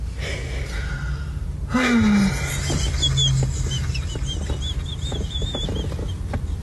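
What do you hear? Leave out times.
A person's voice.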